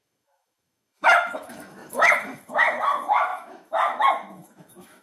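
Miniature schnauzer barking: about six barks in quick succession, starting a little over a second in.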